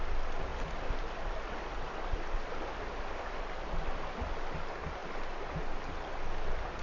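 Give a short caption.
Rushing creek water, a steady hiss, with low rumbling and a few knocks.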